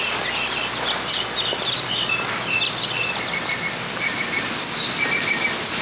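Garden ambience of small birds chirping: many short, high chirps and a few quick falling calls over a steady background hiss.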